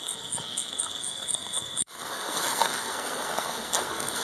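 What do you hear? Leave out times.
Insects calling.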